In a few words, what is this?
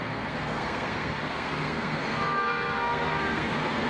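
train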